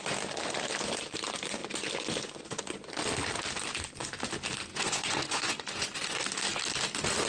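Clear plastic packaging bag crinkling and crackling in quick, irregular runs as hands pull and work at it to get it open.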